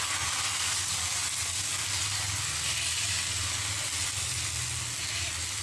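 Besan uttapam batter sizzling on a hot, oiled tawa as a ladle spreads it out: a steady frying hiss.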